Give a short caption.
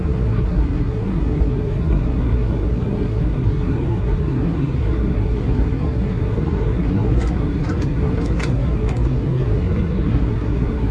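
Steady cabin noise inside a Boeing 757 in flight.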